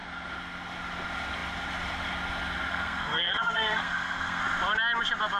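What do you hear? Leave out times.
Yamaha outboard motor running steadily as the boat travels under way, with water rushing past the hull.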